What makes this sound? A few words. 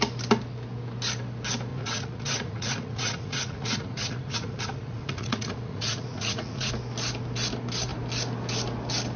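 ratchet wrench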